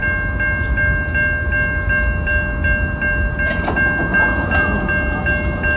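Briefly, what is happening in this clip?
Railway level-crossing warning bells ringing steadily in an even, quick rhythm, the signal that a train is approaching.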